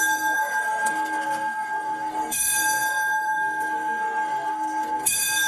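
A bell tolling, struck about every two and a half to three seconds, each stroke ringing on until the next.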